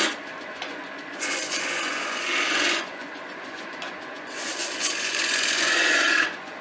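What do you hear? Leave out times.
Hand-held turning tool cutting into spinning softwood on a lathe, shaping beads and grooves on the leg.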